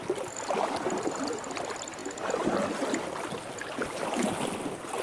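Shallow river current running over a gravel bed, water swirling and gurgling around a wader's legs and a landing net held in the flow.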